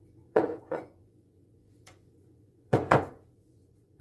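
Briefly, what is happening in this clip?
Kitchen items being handled and set down on a countertop.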